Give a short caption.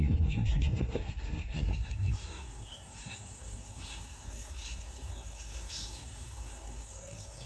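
Outdoor rural ambience.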